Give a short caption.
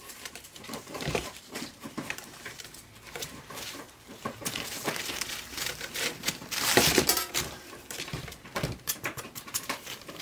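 A degu pulling at and tearing tissue paper.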